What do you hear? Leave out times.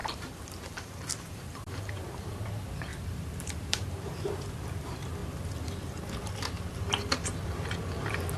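Close-miked eating sounds: a person chewing and biting rice and fried gourami, with many scattered wet mouth clicks and smacks.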